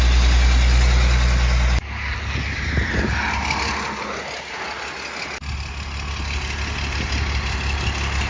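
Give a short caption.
Diesel engines of corn-harvest machinery running.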